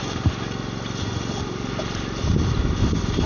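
Steady low mechanical hum, with one short low knock a little under half a second in and a cluster of dull low thumps near the end.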